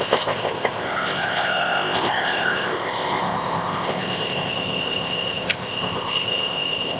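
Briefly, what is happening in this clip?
Hydraulic pump of a radio-controlled Komatsu PC360 scale excavator whining in high steady tones that start and stop as the boom and bucket work a pile of dirt.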